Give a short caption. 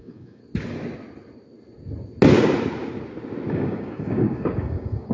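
Consumer aerial firework shells exploding.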